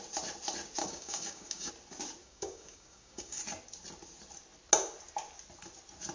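A steel spoon stirring thick ragi and urad dal batter in a stainless steel pot: repeated scraping and clinking of metal against the pot a few times a second as the lumps are worked out, with one sharper knock about five seconds in.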